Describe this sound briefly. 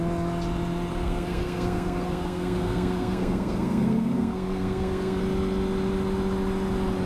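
Honda CBR600RR sport bike's inline-four engine running at steady revs under way, with wind rushing past.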